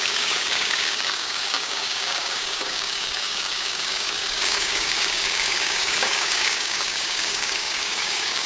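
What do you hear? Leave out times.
Hot oil in a large iron kadai sizzling around a whole masala-coated black pomfret.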